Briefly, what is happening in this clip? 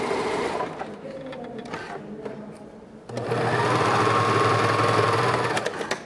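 Serger (overlock sewing machine) stitching fabric in several runs, its motor whine rising as it speeds up and falling as it stops.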